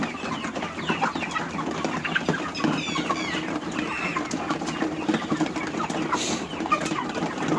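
Flock of 53-day-old chicks clucking and chirping as they crowd around a drinker, with scattered light clicks among the calls.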